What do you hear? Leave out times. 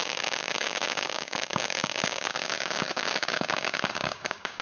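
A 9-shot 200 g consumer firework cake going off. It starts with a steady hissing spray.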